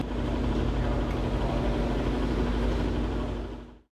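Steady low mechanical hum with a faint constant tone, fading out to silence near the end.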